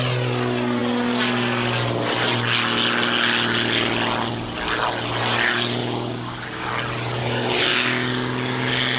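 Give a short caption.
Single-engine aerobatic propeller plane (MXS-RH) flying a display, its engine and propeller droning steadily.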